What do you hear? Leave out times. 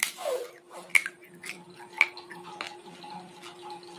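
Chicken bones being bitten and crunched between the teeth.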